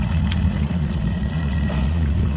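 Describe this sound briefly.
Mercury outboard motor running steadily at trolling speed, a constant low drone with a faint high whine over it.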